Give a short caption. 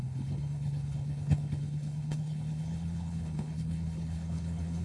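Rock crawler's engine pulling under steady load, its pitch slowly climbing as the buggy crawls up a rock ledge.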